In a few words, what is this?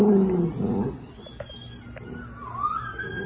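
dog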